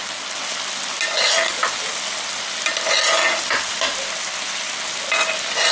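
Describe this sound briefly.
Teriyaki sauce sizzling around chicken thighs in a cast-iron skillet, with a metal spoon scraping and clinking against the pan as the sauce is spooned over the meat.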